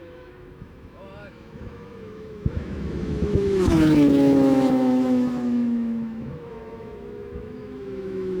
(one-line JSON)
{"title": "Scarborough UK - Scarborough Road Races 2017 ...", "date": "2017-06-24 10:15:00", "description": "Cock o' the North Road Races ... Oliver's Mount ... Senior motorcycle practice ...", "latitude": "54.27", "longitude": "-0.40", "altitude": "142", "timezone": "Europe/London"}